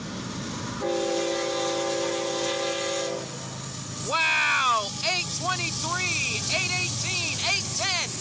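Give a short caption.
Diesel freight locomotive's air horn blowing for a grade crossing: five blasts, the last three long, short, long, over the steady rumble of the approaching train.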